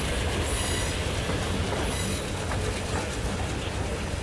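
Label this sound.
freight train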